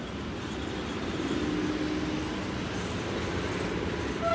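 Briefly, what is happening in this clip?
ET22 electric freight locomotive and its long train of container wagons approaching and passing close by, the rumble of wheels on rail growing steadily louder.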